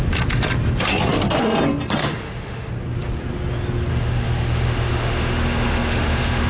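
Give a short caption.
Yard truck's diesel engine running steadily.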